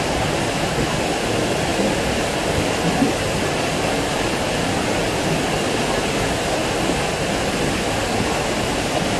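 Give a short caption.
Water falling over a small weir into a channel, a steady rushing splash.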